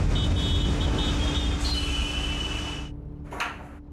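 Busy city road traffic: the rumble of many engines with high steady tones sounding over it, fading out and stopping about three seconds in. Near the end comes a single short sharp knock.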